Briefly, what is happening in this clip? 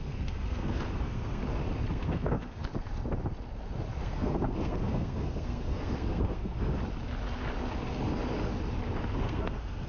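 Heavy wind buffeting the microphone on a mountain bike ride, over a steady low rumble of tyres on the trail, with many short knocks and rattles from the bike over rough ground.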